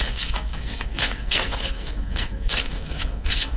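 A deck of tarot cards being shuffled by hand: a quick, uneven run of soft card strikes, about three or four a second.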